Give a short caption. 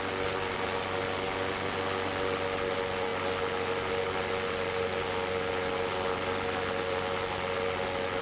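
Hand-built 9-cylinder model radial engine running and turning its propeller.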